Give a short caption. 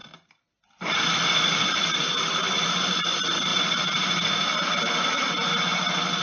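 Power drill with a diamond-tipped bit grinding a hole through 10 mm aquarium glass.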